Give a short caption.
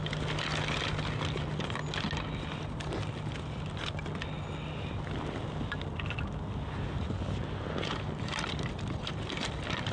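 Small kindling fire crackling as feather sticks burn between two split logs, with dry twigs clicking and snapping as they are laid over the flame.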